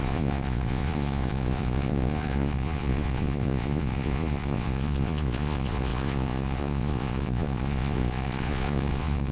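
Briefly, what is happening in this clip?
Strong wind buffeting the microphone of a camera carried on a moving bicycle: a loud, steady rumble of wind noise.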